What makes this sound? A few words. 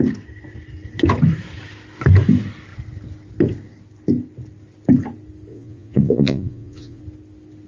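knocking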